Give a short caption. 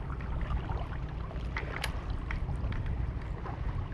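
Wind rumbling on the microphone, with small waves lapping against the rocks.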